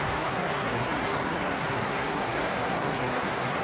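Heavy rain pouring down on garden foliage and ground: a steady, unbroken hiss.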